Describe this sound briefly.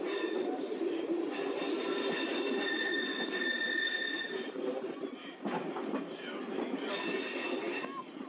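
Train carriage running along the line, heard from an open window: a steady rumble of wheels on rail.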